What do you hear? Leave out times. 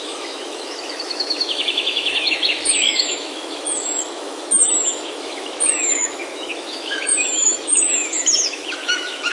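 Several birds singing and calling.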